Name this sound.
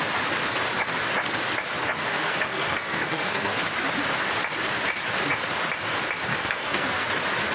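stream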